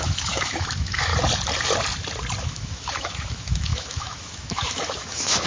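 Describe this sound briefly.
Footsteps sloshing and splashing through shallow muddy water, one step after another.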